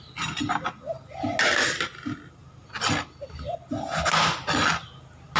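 Large kitchen knife scraping the tough skin off a mature Chinese cucumber, in a series of short, rough strokes about once a second.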